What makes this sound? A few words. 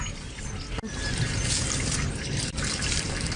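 twigs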